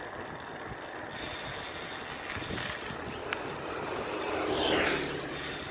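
Steady wind and road noise from riding a bicycle on asphalt. A motorcycle approaches and passes close by about four and a half seconds in, its sound swelling, dropping in pitch as it goes past, then fading.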